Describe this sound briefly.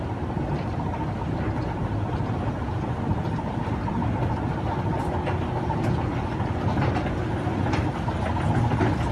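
Fujitec escalator running: a steady low rumble from the moving steps and drive.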